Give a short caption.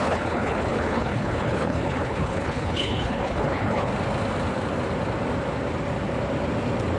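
Steady street traffic noise from passing road vehicles.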